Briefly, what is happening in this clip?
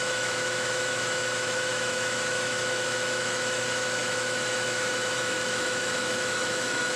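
Metal lathe running at speed, a steady whine with rubbing noise, as a spinning chrome-moly tube is pressed against a stationary tube for friction welding, the joint heating to red.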